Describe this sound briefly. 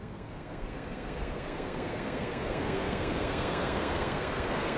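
Ocean surf washing up on a sandy beach.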